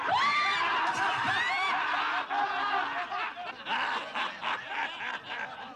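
Loud, hearty male laughter bursts in suddenly and carries on, gradually dying down toward the end.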